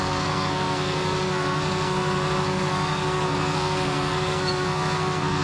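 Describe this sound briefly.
Detroit Diesel 3-71 three-cylinder two-stroke diesel engine running steadily.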